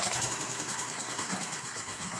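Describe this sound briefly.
One-bag concrete mixer running, driven by a single-cylinder stationary diesel engine with a rapid, even beat while the drum turns on its open ring gear and pinion.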